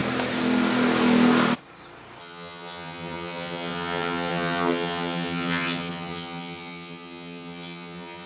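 Motor vehicle engine running close by with a steady low tone, cut off abruptly about one and a half seconds in. A quieter vehicle then passes, swelling and fading. Near the end a bird chirps rapidly at a high pitch.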